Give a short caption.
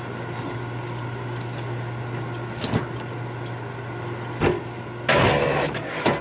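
K-10 log splitter's motor humming steadily while a log is split on its wedge, with loud cracks and clatters of wood splitting apart.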